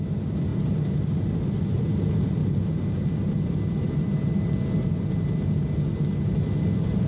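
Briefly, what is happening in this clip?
Cabin noise of an Embraer E170 jet at takeoff thrust on its takeoff roll: loud steady turbofan noise with runway rumble and a faint high tone.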